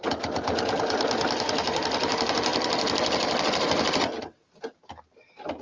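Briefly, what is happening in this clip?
Domestic sewing machine stitching free-motion through a quilt top and batting with the feed dogs lowered.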